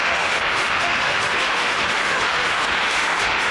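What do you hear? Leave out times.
Large crowd of people applauding steadily, dense hand clapping with some voices mixed in.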